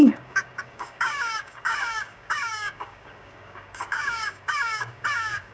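A bird's crow-like cawing calls, each short and falling in pitch, repeated in a run of three and then a run of four about every half second, played through a laptop's speakers.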